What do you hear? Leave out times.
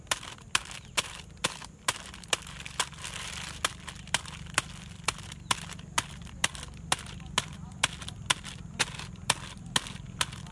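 Plastic bag crinkling and rustling as it is handled.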